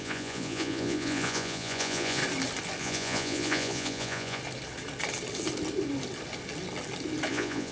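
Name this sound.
pigeon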